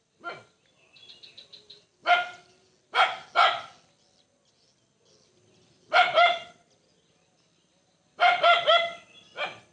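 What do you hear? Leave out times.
A dog barking in short single and double barks at irregular intervals, about eight barks in all, with faint rapid chirping trills in the gaps between them.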